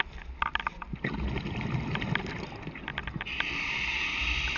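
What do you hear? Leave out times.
A scuba diver breathing through a regulator underwater.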